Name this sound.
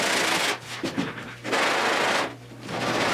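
sanding block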